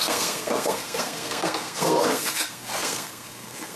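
Paper and card packaging handled up close: irregular rustles, scrapes and light taps as the documentation folder is opened and its paper envelopes are pulled out, thinning out near the end.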